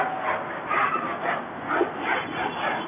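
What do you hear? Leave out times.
Whiteboard marker writing on the board: faint, quick scratching strokes with a few short squeaks.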